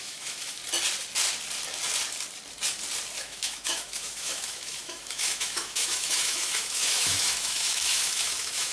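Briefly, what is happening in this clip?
Plastic bag crinkling and rustling in irregular bursts as kittens scramble and play on it.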